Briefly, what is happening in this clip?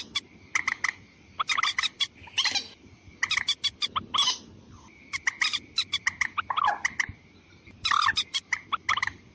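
Watercock calls used as a hunting lure to draw in females and males: rapid series of short notes repeated in dense bouts with brief gaps, over a thin steady high tone.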